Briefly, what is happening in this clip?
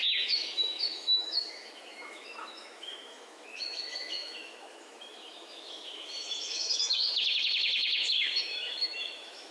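High-pitched animal calls.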